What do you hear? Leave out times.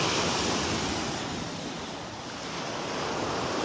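Small waves breaking and washing up a sandy shore.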